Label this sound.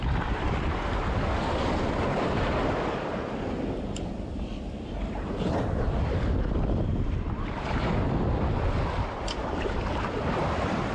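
waves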